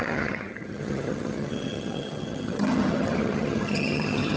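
A table tennis ball struck once, a sharp click about three seconds in, then a few faint ticks near the end as the rally gets going, with the quiet hum of the hall between.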